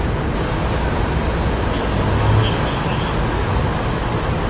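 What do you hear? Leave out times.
Steady low rumble of vehicle noise.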